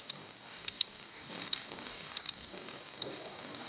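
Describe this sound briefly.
Computer mouse button clicking.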